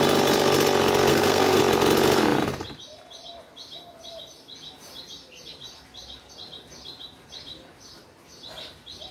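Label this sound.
chainsaw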